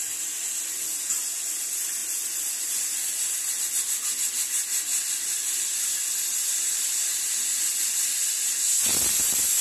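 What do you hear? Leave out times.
Aluminium pressure cooker venting steam through its weighted whistle valve.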